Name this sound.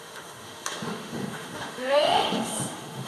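voice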